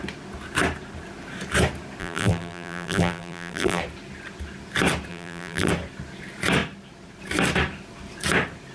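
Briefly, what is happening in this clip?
Chef's knife slicing a large Korean green onion (daepa) on a wooden cutting board.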